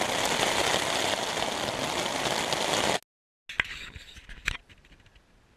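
Heavy rain, a dense steady hiss, which cuts off abruptly about three seconds in. After a brief gap come a few faint knocks, then quiet.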